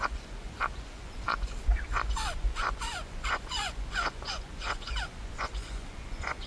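Puffer fish held in the hand, croaking and squeaking as it lets the air out and deflates: a run of short clicks, then a quick series of short falling squeaks, about three a second, through the middle.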